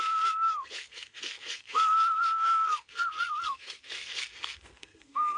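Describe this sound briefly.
A person whistling to call racing pigeons home to the loft: a long steady whistle, a shorter one, a brief warbling one.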